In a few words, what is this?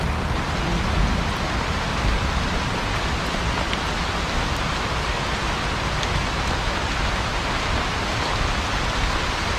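hiss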